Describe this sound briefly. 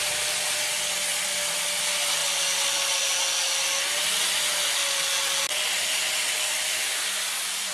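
Angle grinder running steadily with a disc against the steel head of a ball-peen hammer: a constant motor whine over a hiss.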